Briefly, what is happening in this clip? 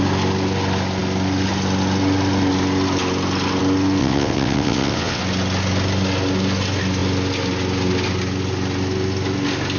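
Honda HR194 push mower's engine running steadily as it cuts grass: a constant engine hum with a stack of steady tones.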